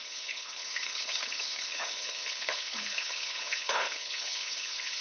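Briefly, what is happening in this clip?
Butter sizzling as it melts in hot vegetable shortening in a pan.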